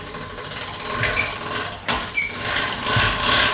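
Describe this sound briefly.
Hand-cranked pasta machine running.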